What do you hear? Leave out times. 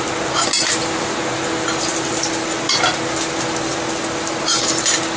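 Metal spatula knocking and clinking against a metal kadhai while fried pakoras are lifted out: about eight scattered clinks.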